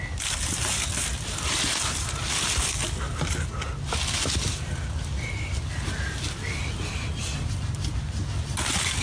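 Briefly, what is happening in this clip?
Split firewood being stacked by hand: dry wood sticks rustling and knocking against each other, with a few sharp knocks among the shuffling of wood and dry leaves.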